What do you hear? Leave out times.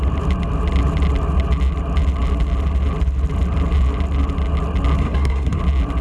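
Steady loud wind rumble on the microphone of a moving road bike, mixed with the hiss of tyres on asphalt.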